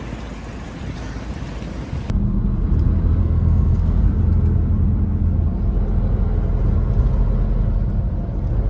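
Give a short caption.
Cabin noise inside a moving shuttle van.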